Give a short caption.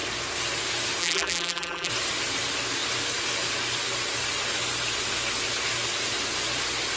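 Chicken pieces and sliced onions sizzling in oil in a wok: a steady, even hiss with a faint low hum underneath.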